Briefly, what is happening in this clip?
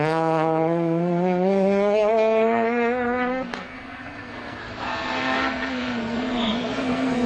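Rally car engines at full stage pace, their pitch repeatedly dropping under braking and climbing again through the gears.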